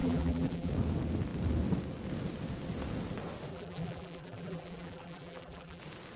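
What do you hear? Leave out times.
Rolling thunder over steady rain on an old film soundtrack.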